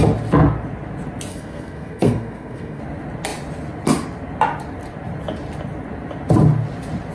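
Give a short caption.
Quick, short scratchy strokes of a small hand brush worked along a suede shoe's sole edge.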